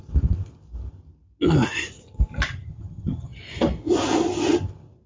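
A heavy solid-wood cabinet frame being turned over by hand: a few low knocks of wood on the floor, a short grunt of effort about two seconds in, and a scraping rub near the end.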